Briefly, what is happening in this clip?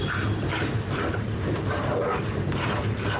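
Black plastic slotted spatula scraping and stirring a thick masala-and-curd paste in a nonstick kadai. Short scrapes come at irregular intervals over a soft, steady frying hiss as the masala is fried (bhuna) after the curd goes in.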